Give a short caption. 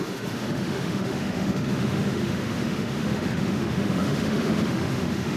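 Cabin noise of an RTS city transit bus under way.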